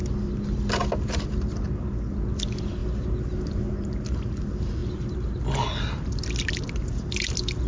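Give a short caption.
A steady low rumble with a constant hum, and a few brief faint clicks.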